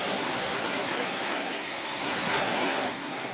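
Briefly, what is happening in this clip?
Surf breaking and washing up a sandy beach.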